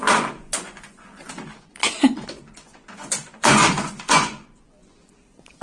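Knocks and clatters of refrigerator shelves and containers being taken out and set down: several sharp hits with pauses between them, the loudest about four seconds in.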